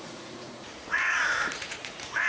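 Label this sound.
crow caw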